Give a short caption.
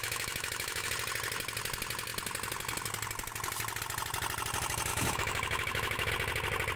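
Engine of a site concrete mixer running steadily with a rapid, even knocking beat.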